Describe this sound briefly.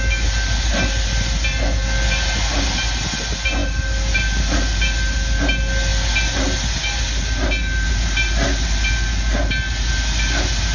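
Steady steam hissing from Grand Canyon Railway's 2-8-2 Mikado steam locomotive 4960 as it moves slowly in reverse, steam venting low at its cylinders. A steady high tone and a rapid, regular ticking run beneath the hiss.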